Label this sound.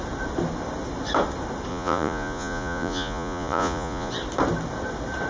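bird pecking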